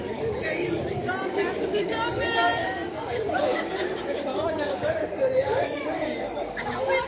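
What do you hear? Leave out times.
Many people talking over one another: dinner-guest chatter echoing in a large hall.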